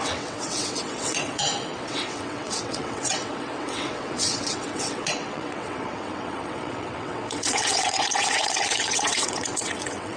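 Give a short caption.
Kitchen handling sounds: scattered clinks and knocks of a mixer-jar lid and a glass bowl.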